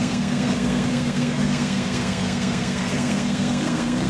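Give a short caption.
Air-cooled VW Type 1 flat-four on an engine dyno, making two full-throttle pulls.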